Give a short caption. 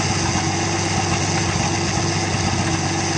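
Engine of an old trailer-mounted circular sawmill's power unit running steadily, with no log being cut.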